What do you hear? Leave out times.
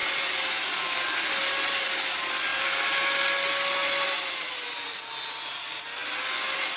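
Angle grinder fitted with a flap disc grinding the steel blade of a hand-forged meat cleaver. A few clicks as the disc is fitted.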